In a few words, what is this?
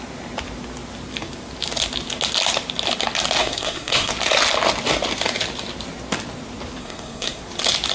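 card pack wrapper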